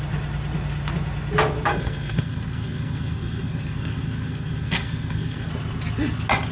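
Suzuki van engine idling with a steady low hum while it warms up. Over it come a few sharp knocks as a cricket ball is bowled and played, the loudest near the end.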